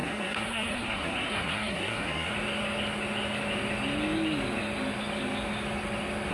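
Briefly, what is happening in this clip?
Steady outdoor background: a constant low hum under an even noisy haze, with faint chirps repeating in short trains over it.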